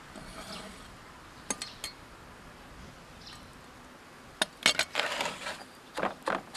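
Stone pestle pounding garlic and chillies in a stone mortar: a run of sharp knocks, about three a second, starting about four and a half seconds in. Before that, a few light clicks as a cleaver scrapes the chopped chillies and garlic into the mortar.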